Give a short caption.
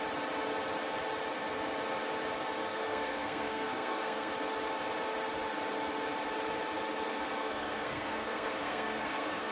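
CNC lathe turning a brass part dry, without coolant: a steady cutting hiss over a machine whine held at several fixed pitches.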